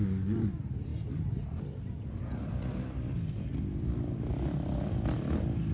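Off-road dirt bike engine revving, its pitch rising and falling as the throttle is worked.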